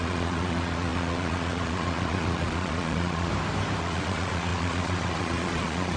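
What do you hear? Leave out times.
Pressure washer running steadily: a constant engine drone under an even, broad hiss.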